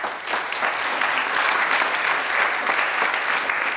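Audience applauding, the clapping starting all at once and holding steady.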